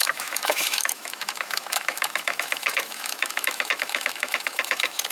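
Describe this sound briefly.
Small hand ratchet clicking in quick runs, with light metal tool clatter, as the throttle body's mounting bolts are driven in and tightened.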